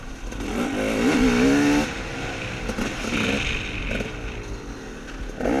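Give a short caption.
Dirt bike engine revving up and easing off again and again as the throttle is worked along a woods trail, with a steady rush of noise underneath.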